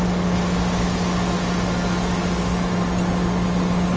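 OD (cylindrical) grinder running without cutting: a steady hum with a low tone and an even hiss.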